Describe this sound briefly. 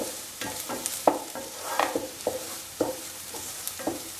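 Spatula scraping and knocking against a pan in quick repeated strokes while sliced shallots sizzle in hot oil, being sautéed towards golden brown.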